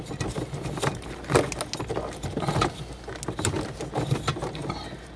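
Irregular knocks, clatters and rustling from things being handled in the cabinet under a kitchen sink, while reaching for the dishwasher's water shut-off.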